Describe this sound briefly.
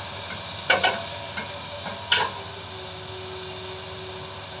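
Hydraulic excavator's diesel engine running steadily while it digs, with scattered metallic clanks and knocks from the bucket and machinery.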